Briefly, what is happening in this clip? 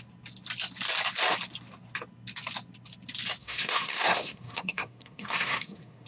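Foil trading-card pack wrappers being torn open and crinkled, one pack after another.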